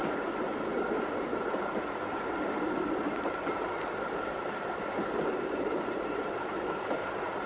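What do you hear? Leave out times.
Steady rumble of a railway carriage, with a faint constant whine above it and a few faint ticks.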